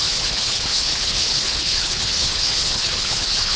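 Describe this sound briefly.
Steady, even hiss of a shallow rainforest stream and forest ambience, unchanging throughout, with no distinct calls or footsteps standing out.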